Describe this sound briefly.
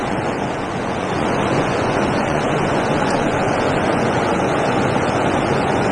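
Steady rushing of water pouring over a river weir.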